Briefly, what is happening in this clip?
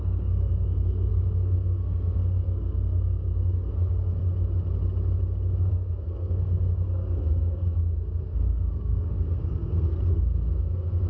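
Demolition derby car's engine idling while the car sits still, a steady loud low rumble.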